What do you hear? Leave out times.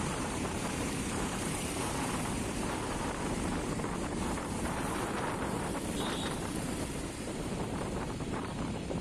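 Wind rushing over the microphone of a moving Bajaj Pulsar 220F motorcycle, with its single-cylinder engine running steadily underneath.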